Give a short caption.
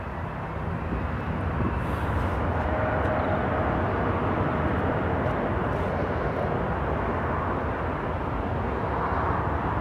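Twin-engine jet airliner on final approach.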